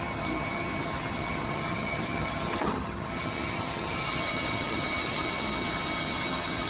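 A steady electrical or fan-like hum with faint steady whines, broken by one sharp click about two and a half seconds in, after which a brighter hiss and a higher whine run for about four seconds before dropping away.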